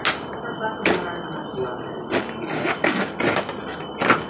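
Rigid clear plastic blister packaging being cut and pried open with a kitchen knife: a series of irregular sharp cracks and clicks as the plastic gives, the loudest about a quarter second in.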